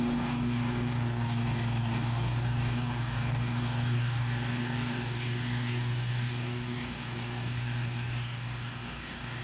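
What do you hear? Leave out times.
Scag Tiger Cat II zero-turn mower running steadily with its blades cutting grass. The engine note holds a steady pitch.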